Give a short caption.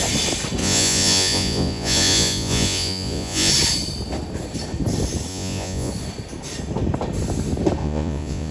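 Passenger express train running on a curve, heard from an open coach door: a steady rumble of wheels on rail with clatter over the track.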